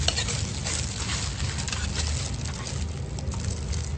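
Metal spoon scooping and scraping a moist corn salad out of a clay mortar, with a few light clicks and scrapes near the start, over a low steady hum.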